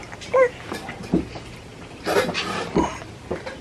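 A baby gives a short, high-pitched squeal that rises and falls in pitch about half a second in, with quieter mouth noises later. There are two light knocks on the plastic high-chair tray, one in the middle and one near three seconds.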